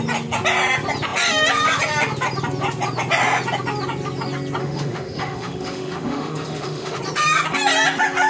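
Domestic chickens clucking around a coop, with a rooster crowing near the end.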